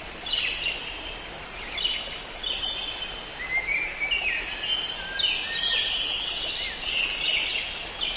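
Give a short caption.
Songbirds chirping and trilling in short bursts over a steady background hiss.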